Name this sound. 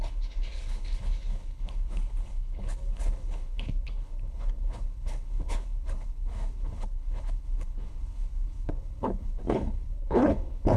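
paintbrush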